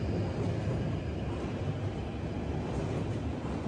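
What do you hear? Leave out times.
London Underground 1995 Stock train pulling out of a deep tube platform and accelerating away into the tunnel.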